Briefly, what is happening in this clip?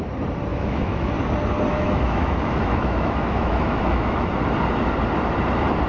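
Keikyu New 1000 series electric train heard from inside the car.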